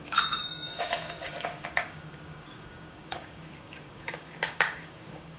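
A small tap-top call bell struck once with a paw, giving a single bright ding that rings on for a couple of seconds. It is followed by scattered clicks and rattles of dry kibble against a ceramic food bowl as the cat eats.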